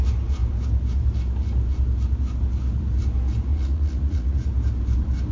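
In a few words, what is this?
safety razor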